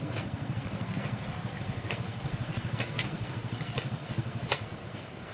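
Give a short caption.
A low, steady engine rumble with a fast, even pulse, with scattered light clicks over it.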